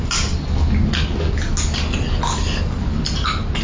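Roasted salted pumpkin seeds being cracked open between the teeth by several people eating together. About ten faint, crisp cracks come at irregular intervals.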